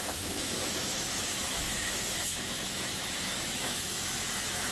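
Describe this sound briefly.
Pressure-washer wand spraying a high-pressure jet of water against a pickup's tyre, wheel well and body panels: a steady loud hiss, with a low steady hum underneath.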